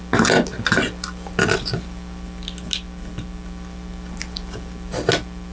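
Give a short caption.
Pliers snapping off small plastic pieces.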